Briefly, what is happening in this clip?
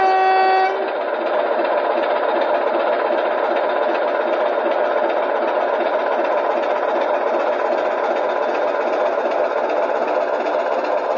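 ESU LokSound v5 sound decoder in an O gauge model Class 26 locomotive playing a Sulzer diesel engine idling steadily through the model's small speaker.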